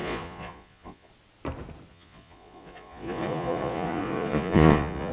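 A large wooden crate being slid across a table, with a scraping rub for about a second and a half, then one loud wooden knock about four and a half seconds in as it is set in place. A few light clicks come earlier.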